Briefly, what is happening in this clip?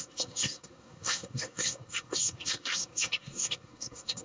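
Gypsy Queen baseball cards being thumbed through and flicked one after another by hand, a run of quick papery swishes and ticks.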